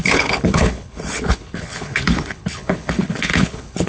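Cardboard shipping box being opened by hand: packing tape tearing and the flaps pulled open, in a run of irregular sharp crackles and knocks.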